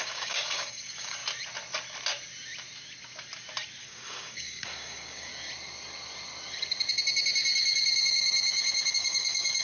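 Small twigs clicking and tapping in a stainless-steel wood-burning backpacking stove as it is loaded, with one sharper click about four and a half seconds in. From about six and a half seconds in, a loud, rapid pulsed trill from a calling animal, over steady summer insect chirring.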